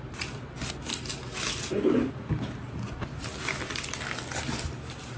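Paper receipts being crumpled and crinkled by hand in irregular crackling handfuls, with one dull knock about one and a half seconds in.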